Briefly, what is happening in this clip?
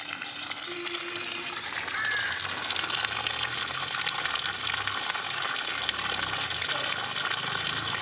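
Water gushing steadily from an outdoor PVC standpipe tap and splashing onto a child's sandalled foot and the grass below.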